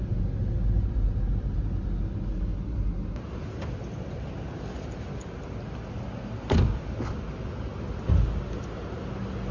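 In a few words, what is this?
car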